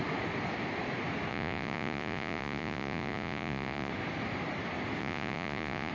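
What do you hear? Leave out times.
Steady rushing roar of a muddy flood torrent cascading down a mountain ravine after heavy rain.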